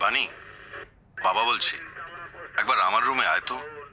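Speech only: three short phrases of Bengali radio-drama dialogue.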